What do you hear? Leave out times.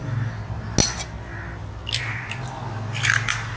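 Eggs being cracked one after another on the rim of a steel bowl: a series of sharp clicks.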